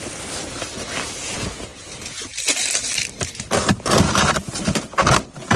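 Handling noises: rustling fabric, then irregular knocks and scrapes from about three seconds in as a small plastic cooler is shifted into place beside a portable propane heater.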